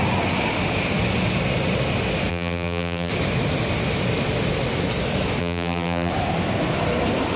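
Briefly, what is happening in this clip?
Steady drone of a high-wing light aircraft's propeller engine mixed with rushing air, heard inside the cabin in flight.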